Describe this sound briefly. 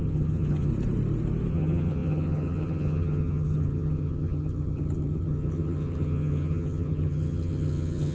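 Yamaha Aerox 155 scooter's single-cylinder four-stroke engine running while riding, its note shifting as the throttle opens and closes.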